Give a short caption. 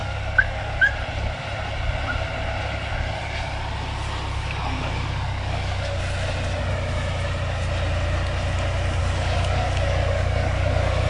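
A steady, distant engine drone with a low hum under it.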